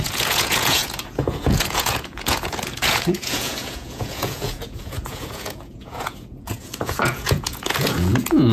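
Clear plastic zip-top bags crinkling and rustling as they are handled and opened, with a sharp knock about one and a half seconds in. A short hum-like voiced sound comes near the end.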